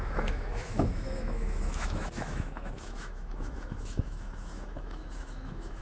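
City street ambience with footsteps on wet pavement and scattered short knocks and taps. A faint high steady tone comes in about three seconds in.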